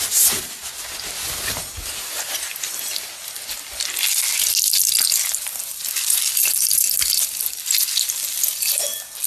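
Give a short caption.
Cucumber juice dripping and trickling into a bowl as grated cucumber is wrung out in a cotton kitchen towel, with the cloth rustling and squelching.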